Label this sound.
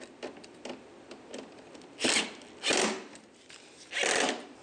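cordless driver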